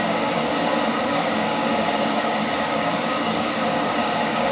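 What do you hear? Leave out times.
Centrifugal blower driven by a variable frequency drive, running steadily.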